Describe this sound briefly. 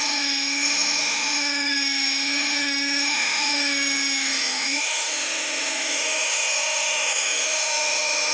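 Dremel rotary tool with a cut-off wheel grinding into a metal disc padlock, throwing sparks: a steady high motor whine over a grinding hiss. The pitch shifts a few times as the load on the wheel changes.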